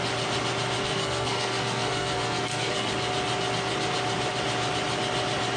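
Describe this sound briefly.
Kearney & Trecker 2HL horizontal milling machine running with the spindle on and power feed engaged: a steady gear-train whine of two held tones over a fast, even mechanical rattle.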